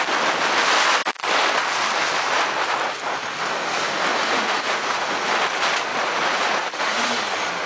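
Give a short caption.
Snowmobile engine running under throttle, its pitch repeatedly rising and falling as the rider works the throttle, over a steady rush of wind and snow.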